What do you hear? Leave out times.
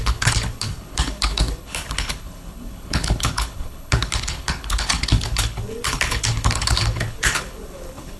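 Typing on a computer keyboard.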